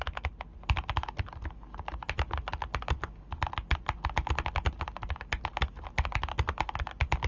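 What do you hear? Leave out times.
Typing on a Keychron K6 mechanical keyboard with lubed Gateron Brown switches and stock OEM keycaps, the board modded with tape, PE foam, a silicone case pour and plumber's-grease stabilizers: a fast, irregular run of keystrokes with a few short pauses.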